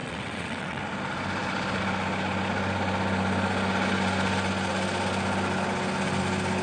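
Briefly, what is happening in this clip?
Heavy diesel log truck running under load on a hill climb.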